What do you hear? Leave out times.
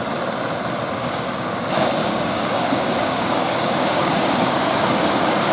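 Steady rush of surf.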